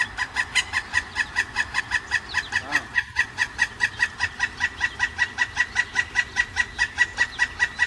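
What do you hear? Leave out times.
Pileated woodpecker calling.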